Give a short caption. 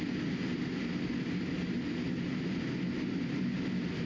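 Cabin noise of a Boeing 787-8 taxiing: a steady low rumble from the engines and the rolling aircraft, with a faint steady hum through it.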